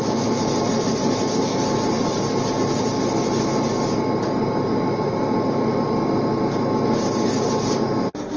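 Abrasive paper on a hand-held sanding block rubbed back and forth along a wooden mandolin neck in steady, even strokes, sanding back grain raised by wetting. About eight seconds in it changes to a quieter, finer rubbing.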